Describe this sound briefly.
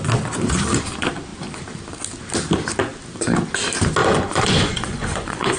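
Hand assembly of a garden windmill: irregular small plastic clicks and taps as a petal's rod end is pushed into the hub, with rustling of the fabric petals.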